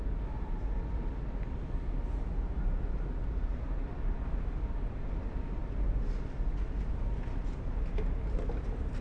Yerevan, Arménie - Cascade complex
Cascade park is an enormous artistic complex, posed on a hill. Inside, there's a huge collection of escalators, going to the top and making drone sounds. Built during the Soviet era, Cascade is big, very big ! That's why there's so much reverb inside the tunnel.